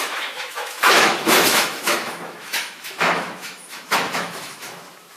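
A dog jumping up and clambering onto metal storage shelving, the shelves rattling and knocking under its paws in several loud bursts, the loudest about a second in.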